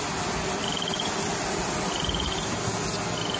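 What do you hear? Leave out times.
Honeybees buzzing in a steady hum around an open hive frame.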